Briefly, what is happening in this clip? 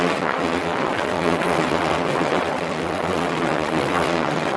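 Train running along the track with a steady rumble and clatter of wheels on rails.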